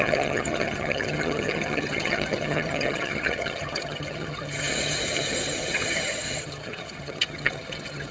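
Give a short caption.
Scuba diver breathing through a regulator underwater, heard through a camera housing.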